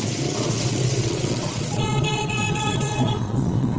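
Hot oil sizzling hard as a large katlama deep-fries in a wide iron karahi. About two seconds in, it gives way to street noise, with a vehicle horn tooting in a rapid series for about a second.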